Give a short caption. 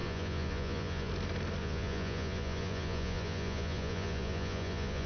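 Coring drill rig's engine running steadily with an even, unchanging drone, while the rig pumps water through the core barrel to push out a stuck core liner.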